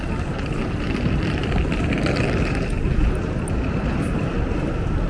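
Steady low rumble of city street ambience, with faint scattered ticks.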